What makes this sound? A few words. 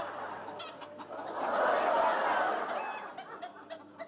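audience laughter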